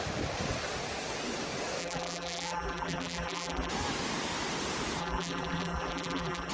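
Ocean surf breaking and washing up a sandy beach: a steady rushing wash with no single loud event, faint voices of onlookers under it.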